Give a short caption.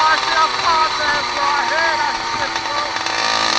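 Two-stroke Phantom motorized-bicycle engine buzzing at high revs under throttle.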